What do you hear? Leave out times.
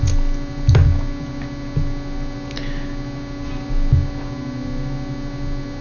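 Scattered clicks and soft knocks of a computer mouse being worked at a desk, at irregular intervals, over a steady electrical hum.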